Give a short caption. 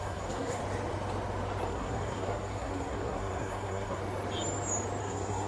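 Steady street noise of heavy city traffic, an even hum with no single event standing out.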